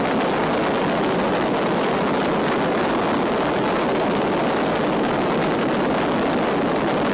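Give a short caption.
A 1952 Jaguar XK120's straight-six engine pulling hard under acceleration, heard from the open cockpit with loud wind rush on the microphone.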